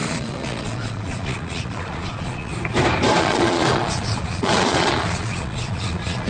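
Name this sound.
sanding block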